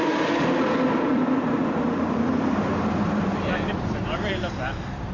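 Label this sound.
car engine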